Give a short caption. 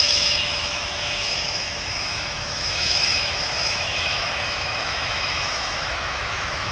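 Panavia Tornado IDS's twin RB199 turbofan engines running while the jet stands still on the taxiway: a steady jet whine with high tones over a rushing noise.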